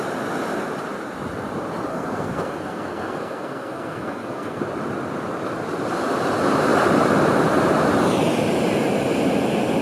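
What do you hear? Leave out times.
Pacific Ocean surf breaking and washing up a sandy beach.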